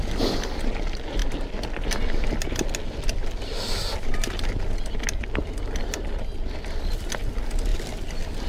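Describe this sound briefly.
Mountain bike riding over a rough, wet trail: a steady rolling noise broken by frequent sharp clicks and rattles from the bike.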